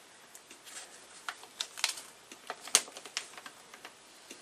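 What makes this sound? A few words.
paper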